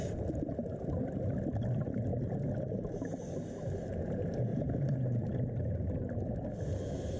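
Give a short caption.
A scuba diver breathing through a regulator underwater.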